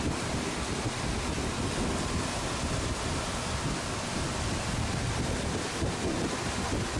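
Loud, steady rushing noise of wind buffeting the microphone together with water, starting abruptly.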